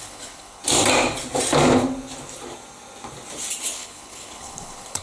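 Washing machine top cover being slid back and lifted off its cabinet: two short scraping slides about a second in, then a single sharp click near the end.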